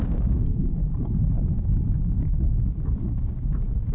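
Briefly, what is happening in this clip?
Heavy wind buffeting on a mobile phone's microphone in a moving car, over the car's road noise: a loud, steady rumble.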